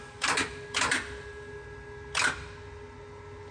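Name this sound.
button clicks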